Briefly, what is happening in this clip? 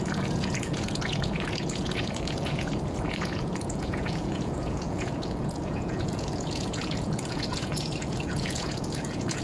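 Quick irregular drips and small splashes of water as ducks and a mute swan dabble and feed with their bills at the pond surface, over a steady low rumble.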